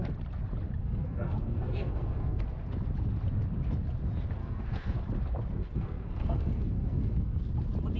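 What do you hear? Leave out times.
Wind buffeting the microphone over shallow sea water, a steady low rumble, with people talking in the background.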